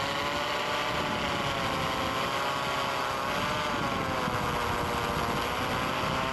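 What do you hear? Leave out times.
Whine of a remote-control blimp's ducted propeller motor, heard close up, its pitch rising and falling again and again as the motor speeds up and slows.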